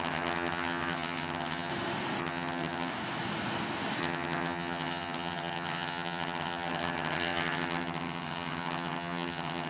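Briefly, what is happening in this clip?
Boeing 757-200's two Rolls-Royce RB211-535E4B turbofans at takeoff power during the takeoff roll. It is a steady jet roar.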